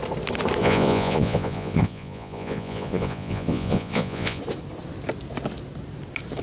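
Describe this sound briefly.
Kids' electric ride-on four-wheeler rolling over asphalt, its plastic wheels and body rattling.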